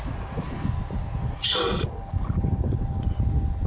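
Spirit box scanning radio frequencies, giving a choppy, crackling hiss with a brief louder burst of radio sound about two seconds in.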